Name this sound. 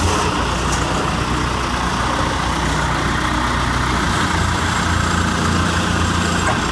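sweeper engine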